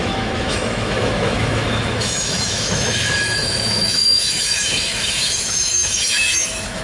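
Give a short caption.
Steel wheels of an ST44 diesel locomotive and open freight wagons squealing against the rails while shunting. The high screech comes in several bursts.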